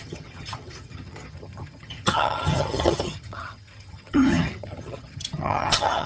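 Close-up mukbang eating sounds from hand-eaten rice and meat: scattered wet lip smacks and chewing, with a brief low hum about two-thirds of the way in.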